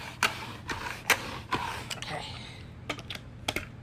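ChomChom pet-hair roller worked over carpet: irregular sharp plastic clicks from its rolling mechanism and housing, about ten in all.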